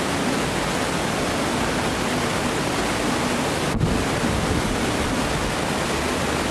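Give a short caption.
Distant fireworks display: a steady rushing hiss with a few faint thumps from shells bursting far off, about four of them.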